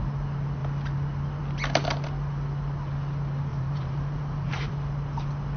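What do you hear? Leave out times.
A few light clicks and clatters of the folding canoe's frame parts being handled and set down.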